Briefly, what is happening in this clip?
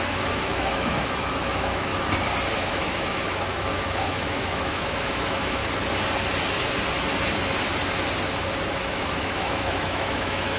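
Carpet extraction machine running steadily: a high vacuum-motor whine over a constant rush of suction air. The rush brightens and dulls a few times.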